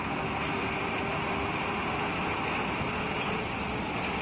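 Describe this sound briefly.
Steady engine and road noise inside the cabin of a moving MSRTC Ashok Leyland ordinary bus.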